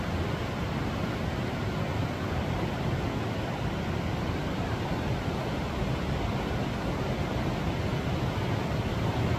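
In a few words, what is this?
water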